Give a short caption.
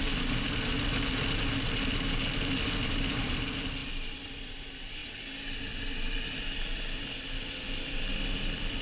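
Motorcycle engine running under way with wind rushing past the handlebar-mounted camera, a dense steady noise.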